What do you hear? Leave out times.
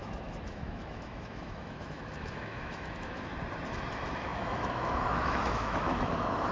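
Road traffic.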